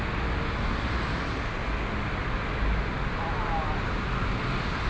Sec., Minsheng E. Rd., Zhongshan Dist. - Walking on the road
Environmental sounds, Walking on the road, Motorcycle sound, Traffic Sound, Binaural recordings, Zoom H4n+ Soundman OKM II